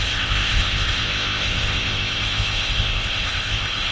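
Riding noise on a BMW R18 cruiser moving in traffic, picked up by a helmet-mounted camera: steady wind rush on the microphone over the low rumble of its 1,802 cc boxer twin.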